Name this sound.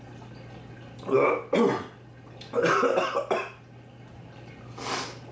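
cough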